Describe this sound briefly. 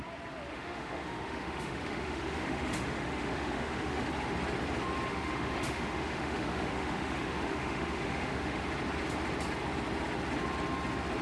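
CC 201 diesel-electric locomotive running at a standstill with a heavy, steady engine rumble.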